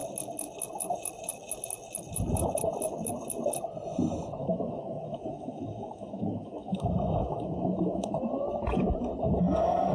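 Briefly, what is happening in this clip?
Dolphins clicking underwater.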